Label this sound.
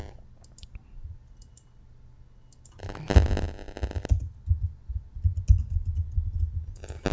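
keyboard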